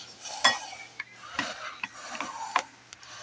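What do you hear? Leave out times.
Metal utensil lightly tapping and scraping against a small bowl in a series of irregular clicks while beaten egg yolks are mixed with a spoonful of hot pie filling to temper them.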